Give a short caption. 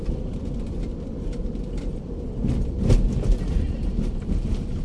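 Daihatsu Terios on the move, heard from inside the cabin: a steady low rumble of engine and tyres on the road, swelling louder several times.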